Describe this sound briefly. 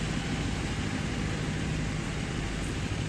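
Steady low drone of running generator engines with a constant hum, under a full noisy wash.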